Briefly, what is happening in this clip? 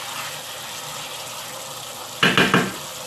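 Ground meat frying with a faint steady sizzle in a nonstick frying pan.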